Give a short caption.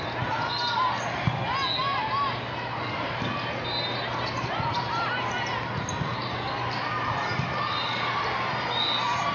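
Volleyballs being struck and hitting the floor, with sharp contacts scattered through a steady din of players' and spectators' voices in a large hall.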